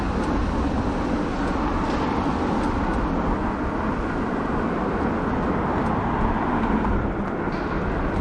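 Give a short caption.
Steady wind and road noise from riding an e-bike: air rushing over the microphone and tyres rolling on pavement, with the hum of road traffic mixed in.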